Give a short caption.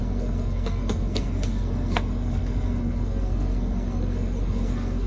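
Steady low rumble with a constant hum, from a running machine.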